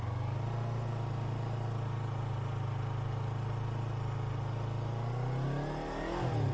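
Yamaha R3's 321cc parallel-twin engine pulling away slowly in first gear at low revs, the clutch eased out with little throttle, holding a steady low note. Near the end the revs rise briefly and then drop away.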